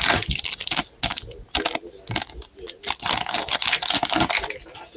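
Foil wrapper of a Topps baseball card pack crinkling and tearing as it is opened by hand and the cards are pulled out, in two bursts of crackling about a second long each, with scattered light ticks between.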